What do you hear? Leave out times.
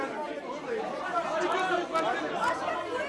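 Crowd chatter in a packed room: many voices talking over one another, with men repeatedly calling out "Başkan!" to get the candidate to look their way, as press photographers do.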